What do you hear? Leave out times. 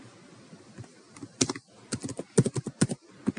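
Typing on a computer keyboard.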